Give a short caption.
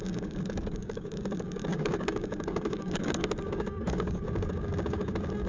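Steady running noise of the moving bike carrying the camera: a continuous hum with low road rumble, unchanging throughout.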